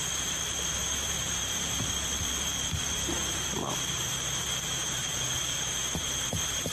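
Machete blade tapping against a thin peeled kepompon stem to split it: a few faint knocks, a cluster of them near the end, over a steady high drone of insects.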